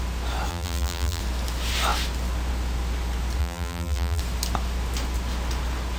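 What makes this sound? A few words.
clicks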